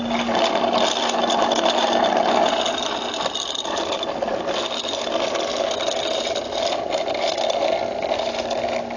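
Child's bicycle with training wheels rolling over concrete, its small wheels giving a steady whirring rattle.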